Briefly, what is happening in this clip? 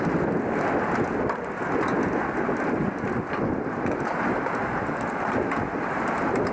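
Wind buffeting the microphone of a camera riding along with a group of road cyclists: a steady, muffled rumbling noise with a few faint clicks.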